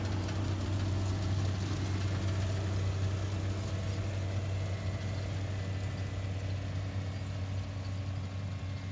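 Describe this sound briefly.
Case International 7110 Magnum tractor's 8.3-litre six-cylinder diesel running steadily under load as it pulls a corn planter through the field.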